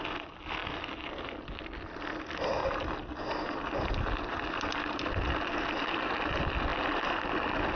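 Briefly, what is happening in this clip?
Mountain bike riding over a dirt and gravel trail.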